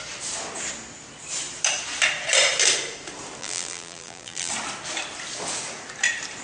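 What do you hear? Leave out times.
Milk being ladled with an aluminium mug and poured into aluminium kettles: a running, splashing pour.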